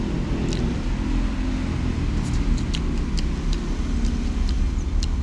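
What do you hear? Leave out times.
Steady low rumble of road traffic, with scattered light clicks.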